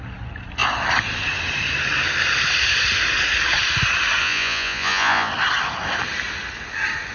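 Garden hose water pouring into a metal waterer, a steady splashing hiss that suddenly gets louder about a second in as the waterer fills and spills over into its pan.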